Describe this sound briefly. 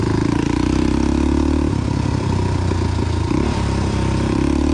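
Big-bored Honda 400EX quad's single-cylinder four-stroke engine running while riding a trail, its pitch rising and falling repeatedly with the throttle.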